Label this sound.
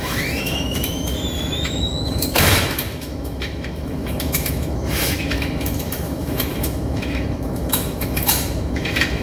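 bang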